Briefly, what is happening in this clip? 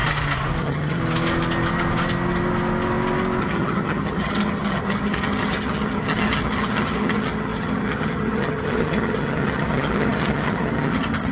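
Rally car engine at full throttle on a gravel stage, heard inside the cabin.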